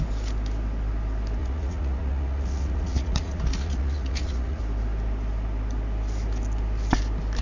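Sports cards in rigid clear plastic holders being handled and shuffled on a table: scattered light clicks and brief plastic rustles, with a sharper click near the end, over a steady low hum.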